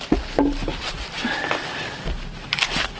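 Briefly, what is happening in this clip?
Wood being chopped.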